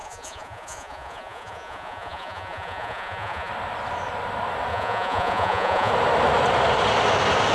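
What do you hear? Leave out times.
A Czech Railways (ČD) passenger train of coaches passing on the line, wheels running on the rails.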